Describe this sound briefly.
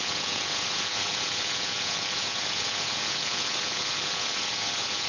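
Paramotor engine and propeller running steadily in flight, with a constant rush of air.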